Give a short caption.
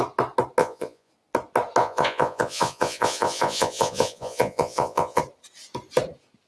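A round stencil brush pounced rapidly onto a stencil laid on a painted wooden stool top.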